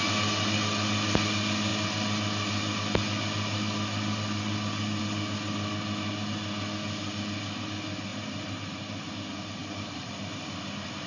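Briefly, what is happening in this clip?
Tractor engine running steadily under load, driving a SIP front-and-rear triple disc mower cutting grass: a steady drone with a high whirring hiss.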